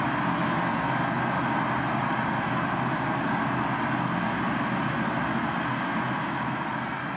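A loud, steady mechanical rumble and hiss from a film soundtrack, played over the venue's loudspeakers.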